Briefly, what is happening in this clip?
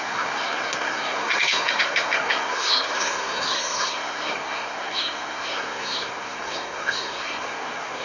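A flock of Bohemian waxwings calling.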